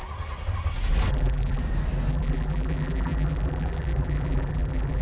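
The 1989 Chevy Lazy Daze motorhome's engine starting: it turns over and catches about half a second in, then runs at a steady idle with a low rumble.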